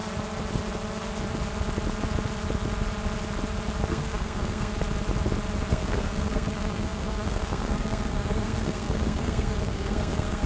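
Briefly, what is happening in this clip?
Quadcopter drone's propellers and motors buzzing steadily in flight, a hum that holds one pitch and grows louder.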